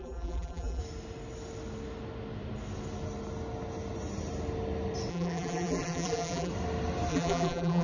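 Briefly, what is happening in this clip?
WAP-7 electric locomotive hauling LHB coaches passing close by.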